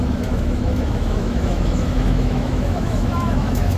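Steady low rumble of city road traffic, with a vehicle's engine hum standing out in the first couple of seconds and faint voices of people around.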